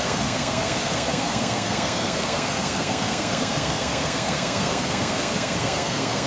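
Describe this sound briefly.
Small mountain waterfall and cascade pouring into a rocky stream pool: a steady rush of falling and splashing water.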